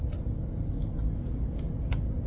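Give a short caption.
Scattered light clicks and taps of a rubber spatula against a glass bowl and glass baking dish as a thick, creamy filling is scraped out and spread, over a faint steady low hum.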